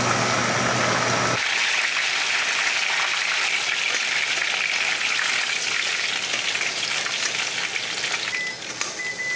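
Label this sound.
deep frying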